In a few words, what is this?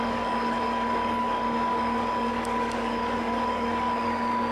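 diesel locomotive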